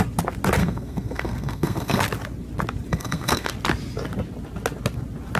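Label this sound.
parrot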